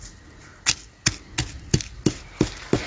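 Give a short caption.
Chopping.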